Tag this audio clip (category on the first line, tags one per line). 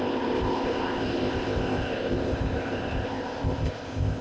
Soundscapes > Urban
vehicle
tampere
tram